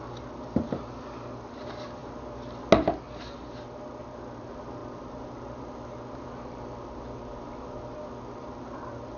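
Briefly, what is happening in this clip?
A stirring utensil knocking against plastic jugs of soap batter: a few separate knocks.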